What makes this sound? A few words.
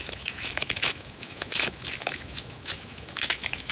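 slime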